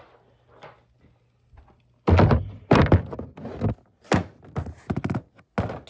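Handling noise: a run of dull thumps and scrapes close to the microphone, beginning about two seconds in, as the phone and plush toy are moved about.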